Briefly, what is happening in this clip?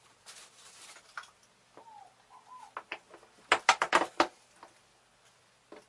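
A bird chirping in short rising pairs, with scattered clicks and clinks of copper wire being handled.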